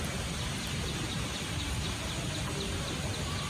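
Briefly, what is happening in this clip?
Steady outdoor background noise with a low rumble, and faint, rapid small ticks or clicks over it.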